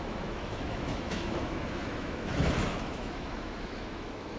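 Twin-engine Boeing 767 freighter at takeoff thrust, its jet engines giving a steady rushing noise as it rolls and rotates for lift-off. A brief louder rush of noise comes about two and a half seconds in.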